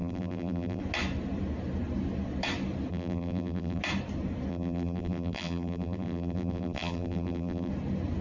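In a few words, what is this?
metronome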